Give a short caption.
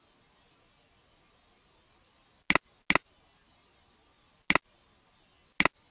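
Computer mouse clicks: five sharp single clicks against near silence.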